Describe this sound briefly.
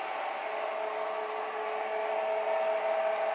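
Electric model trains running around oval track: a steady whir of the locomotive motors with the rumble of wheels rolling on the rails, swelling and easing as the trains pass close by.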